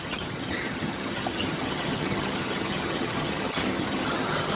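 A dry-erase marker squeaks in short strokes on a whiteboard as a word is written, with one sharp tap about three and a half seconds in.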